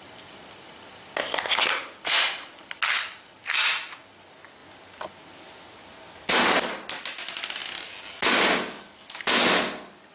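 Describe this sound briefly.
APS ACP Glock-type CO2 gas blowback airsoft pistol firing a series of about seven sharp shots at uneven intervals, each report trailing off briefly as the slide cycles. A few faint clicks come just before the shooting starts.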